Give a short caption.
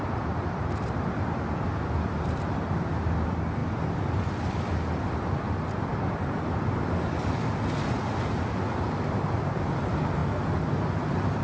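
Steady city street traffic noise: a continuous hum and hiss of cars running and passing.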